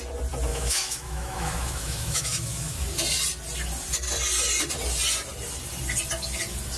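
Boondi frying in oil in a steel kadhai, sizzling in uneven rushes, while a perforated metal spoon scrapes through the pan to lift the fried boondi out. A steady low hum runs underneath.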